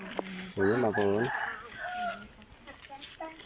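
A rooster crowing once, about half a second in.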